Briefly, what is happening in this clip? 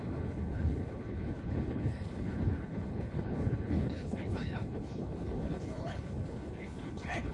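Wind buffeting the camera microphone, a loud, uneven low rumble, with a few faint shouts from footballers on the pitch.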